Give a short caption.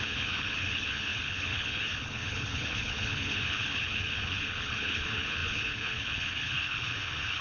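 Dirt bike engine running at a steady cruise, heard from a helmet-mounted camera with a constant rush of wind.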